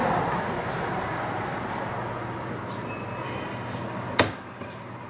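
Film trailer soundtrack playing quietly from computer speakers: a noisy rumble that slowly fades, with faint low steady tones under it. A single sharp click comes nearly four and a half seconds in.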